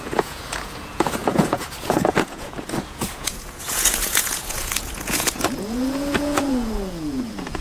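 Sharp clicks and knocks of battery clamps and cables being handled, then an electric trolling motor run briefly: its whine rises in pitch, holds and falls away over about two seconds, and starts rising again at the very end.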